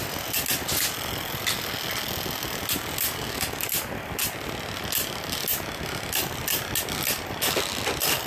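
Two metal-wheeled Beyblade tops, Galeon and Galux, spinning in a plastic stadium and clashing: irregular sharp metallic clicks, two or three a second, over a faint steady whir of their spinning.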